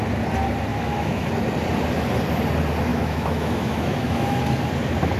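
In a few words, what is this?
tram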